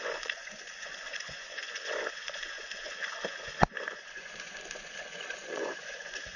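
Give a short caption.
Underwater ambience heard through a camera's waterproof housing: a muffled, steady water noise with scattered faint clicks and a few sharp knocks.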